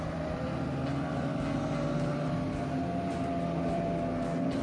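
Outboard motors of wooden lidah speedboats running at high speed as the boats pass, a steady drone whose pitch rises slightly about halfway through.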